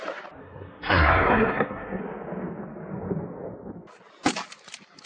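Gunshots in open country: a sharp crack, then about a second and a half later a louder shot whose echo rolls on and fades over about three seconds. A third, shorter crack comes near the end.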